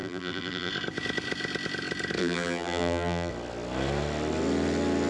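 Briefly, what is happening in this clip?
Paramotor's two-stroke engine idling with a rapid, even pulse.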